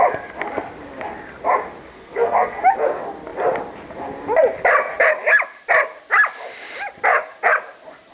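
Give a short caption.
Border Collie puppies, six weeks old, yipping and barking.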